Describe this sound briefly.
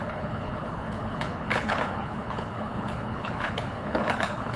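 Crumpled brown packing paper crinkling in short, irregular bursts as a cat pushes its face into the folds.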